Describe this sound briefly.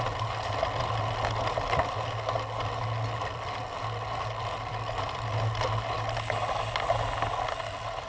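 Cyclocross bike ridden over a packed dirt course, heard through a camera mounted on the bike: a steady rumble of tyres and rattling from the bike.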